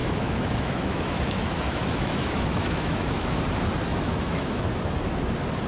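Steady rush of river water running over rocky rapids.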